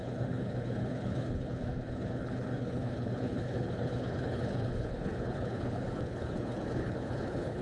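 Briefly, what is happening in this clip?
Claas Lexion 670 TT combine harvester running steadily as it cuts barley: a steady engine hum under a dense mechanical rush, growing a little louder as it draws near.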